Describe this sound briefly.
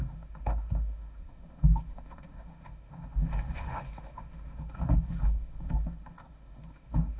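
Irregular low thumps and knocks on a plastic sit-on kayak as water slaps the hull and a large fish is handled aboard and over the side.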